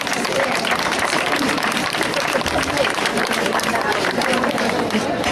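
Audience applauding, a dense patter of many hands clapping that starts right after a name is called, with crowd chatter underneath.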